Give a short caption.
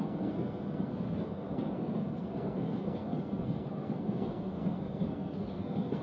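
Passenger train pulling out of a station, heard from an open coach doorway.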